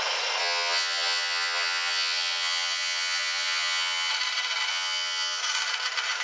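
Mastercraft 9-inch benchtop bandsaw running and cutting through a small piece of wood with its factory 6-teeth-per-inch wood blade. It is a steady, loud saw noise that turns brighter and harsher about half a second in.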